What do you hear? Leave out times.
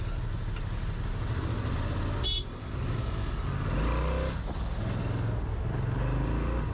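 Ducati Monster's V-twin engine running under a rider in city traffic, a steady low rumble.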